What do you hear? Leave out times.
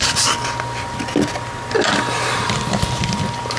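Hands handling a die-cast toy monster truck and its card-and-plastic package: scattered clicks, knocks and rustling.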